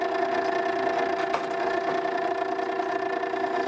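Makita 9820 electric water stone sharpener running with a steady motor hum, its wheel turning between grinding passes. A single short click about one and a half seconds in.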